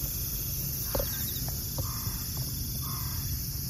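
Steady high-pitched singing of insects in the field, with a few faint short scrapes and taps of a wooden board pressed edge-first into soft, loose soil to cut a shallow seed furrow.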